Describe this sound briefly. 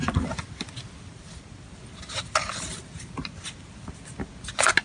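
Handling noise as knives and a tooled leather sheath are picked up and set down on a woven table mat.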